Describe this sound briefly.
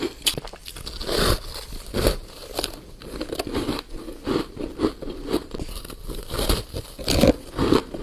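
Biting and chewing a block of refrozen shaved ice: a steady run of crunches with many sharp, irregular crackles.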